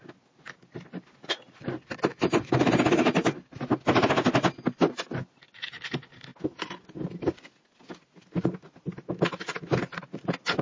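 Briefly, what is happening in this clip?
Scattered small clicks, taps and rattles of hands handling a plastic-bodied trim router, plywood plates and a wrench.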